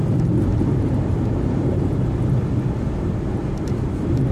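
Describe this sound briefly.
Car travelling at freeway speed: a steady low rumble of tyre and road noise.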